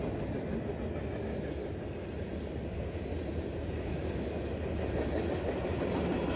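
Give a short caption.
Mixed freight train rolling past close by.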